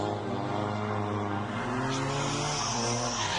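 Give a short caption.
Nissan 350Z's V6 engine revving up and down through a drift, with tyres screeching.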